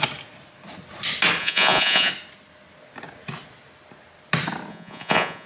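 Small metal hand tools scraping and clicking against a laptop's plastic bottom case as a damaged corner is cut and bent away. A string of irregular scrapes and clicks, the longest and loudest about one and a half seconds in.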